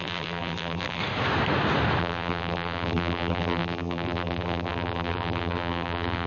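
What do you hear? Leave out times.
Dry fallen leaves crackling and rustling as a dog noses at a shot spotted dove among them.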